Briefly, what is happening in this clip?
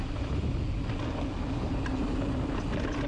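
Mountain bike rolling over a rough dirt trail, with wind buffeting the GoPro's microphone, tyre rumble and scattered clicks and knocks from the bike rattling over the ground.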